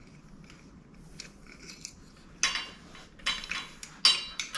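Metal hardware clinking as a bicycle's front reflector and its bracket are unbolted and pulled off with a hand tool: a few light ticks, then several sharp, ringing clinks in the second half.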